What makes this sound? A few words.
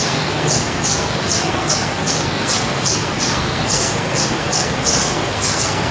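animal call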